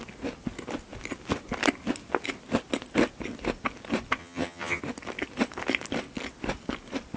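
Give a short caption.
Close-miked chewing of a mouthful of strawberry and cream cake.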